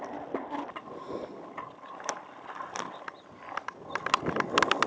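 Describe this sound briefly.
Bicycle ride heard through an action camera's built-in microphone: a steady rush of tyre and wind noise, peppered with small rattles and knocks.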